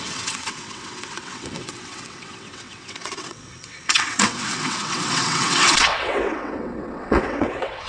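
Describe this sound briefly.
Skateboard wheels rolling on concrete, broken by sharp clacks of the board popping and landing.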